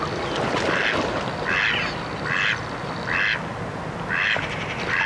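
Duck quacking: six short quacks in an even series, a little under a second apart.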